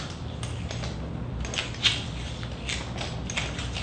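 Masking tape being pulled off the roll and wrapped around a nylon rope end: a few short, faint peeling sounds, the loudest about two seconds in.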